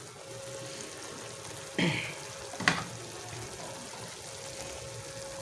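Onion, garlic and ginger in a little water sizzling faintly in an aluminium pot, with a brief scrape about one and a half seconds in and a sharp tap about a second later.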